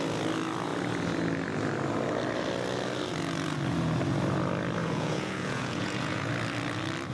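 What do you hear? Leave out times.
Several supermoto motorcycle engines racing, revving up and down as the bikes brake into corners and accelerate out. Many engine notes overlap, rising and falling continuously.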